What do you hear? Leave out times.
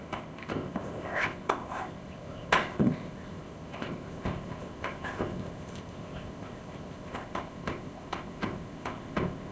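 Metal spoon stirring thick cornmeal porridge in a metal pot, scraping and knocking against the pot in quick, irregular strokes.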